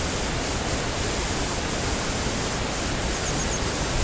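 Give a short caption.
Waterfall of Arangachi Falls: water falling and rushing with a steady noise. A few faint, short, high calls of a grey wagtail come through over it at times.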